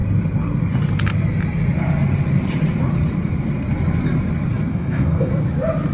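A litter of young puppies shuffling about on dirt, giving a few short squeaky whimpers near the end. A steady high, pulsing insect trill and a low hum run underneath.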